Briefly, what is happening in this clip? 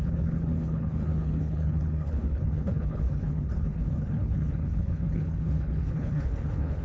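Inside the cab of a Volvo truck under way: a steady low diesel engine drone with road noise.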